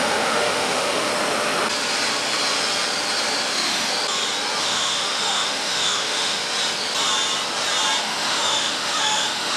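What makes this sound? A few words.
angle grinder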